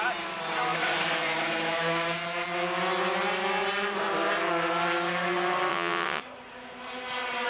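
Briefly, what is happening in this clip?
A group of 125cc two-stroke single-cylinder Grand Prix race motorcycles (Honda RS125R and Yamaha TZ125) running at high revs, their high-pitched engine notes rising and falling together as they accelerate and shift gears.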